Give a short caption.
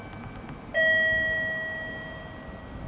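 A two-note ding-dong chime.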